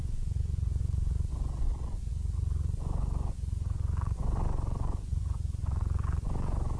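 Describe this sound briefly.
Siamese cat purring steadily and close up.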